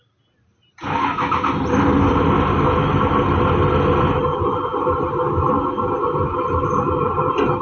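Komatsu PC200-8 excavator's common-rail diesel engine running with a steady low rumble, coming in suddenly about half a second in after a quiet moment.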